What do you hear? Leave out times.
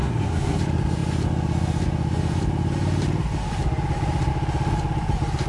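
Ducati Panigale 1299S V-twin engine pulling at speed.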